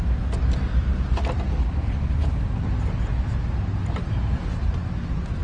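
A steady low rumble, with a few faint clicks and rustles of insulated wires being handled in an air-conditioner's control panel.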